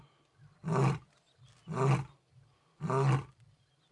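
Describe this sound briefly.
Male African lion roaring at close range: three long, loud roars that fall in pitch.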